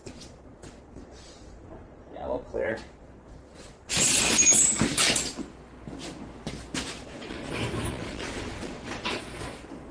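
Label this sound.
engine hoist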